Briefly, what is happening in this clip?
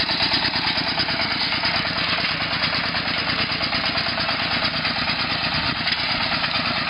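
Small tractor engine running steadily under work.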